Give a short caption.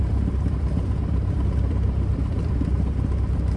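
Light single-engine plane's piston engine and propeller running steadily at low taxi power, a constant low drone heard from inside the cockpit.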